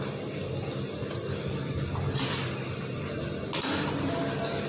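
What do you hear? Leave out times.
Cooked chicken and onions being scraped from a pan onto a glass serving plate.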